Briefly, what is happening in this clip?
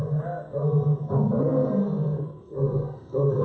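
A lion roaring.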